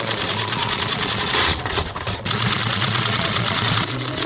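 Industrial leather sewing machine with a roller presser foot stitching a leather boot upper, a fast even run of needle strokes that pauses briefly in the middle and stops near the end. A short loud burst of noise comes about one and a half seconds in, and another right at the end.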